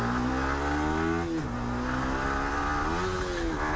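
Yamaha R15 V3 sports bike's single-cylinder engine revving hard under acceleration: the pitch climbs, drops sharply at an upshift about one and a half seconds in, climbs again, and rises and falls once more a little after three seconds.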